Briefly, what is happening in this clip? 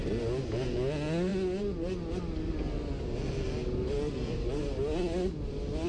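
Motocross bike engine, heard from a camera mounted on the bike, revving up and falling away again and again as the rider works the throttle and changes gear on a dirt track.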